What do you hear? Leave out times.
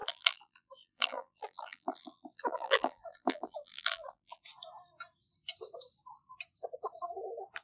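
Hens clucking on and off, with forks and spoons clicking and clinking against plates, and a few high bird chirps.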